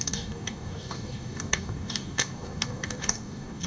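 Light metallic clicks, about a dozen at uneven intervals, from a small screwdriver working the screw in the centre of a Bolex H16 Reflex's frame-rate dial.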